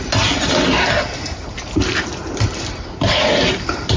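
Metal tongs tossing stir-fried noodles and bean sprouts in a frying pan: faint, intermittent rustling and scraping, with a few light clicks of the tongs, one about two seconds in and another near the end.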